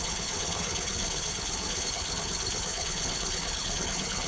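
Small hot-air Stirling engine model running steadily at speed, its pistons and bearing-mounted flywheel making a fast, even mechanical rhythm.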